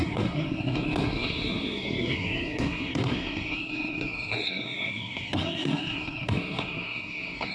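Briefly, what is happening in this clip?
Aerial fireworks display.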